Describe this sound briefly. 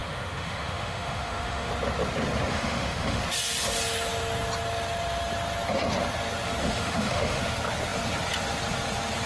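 Heavy diesel earthmoving machinery running steadily.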